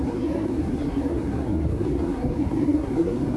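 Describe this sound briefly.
SM42 diesel-electric shunting locomotive running steadily while moving a rake of passenger coaches, its engine giving a constant droning hum.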